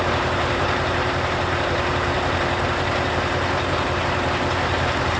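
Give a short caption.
Scania R730's 16-litre V8 diesel engine idling steadily.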